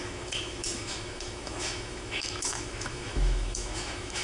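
A few faint, sharp clicks and taps of eating at a table, with a brief low thump about three and a half seconds in, over near silence.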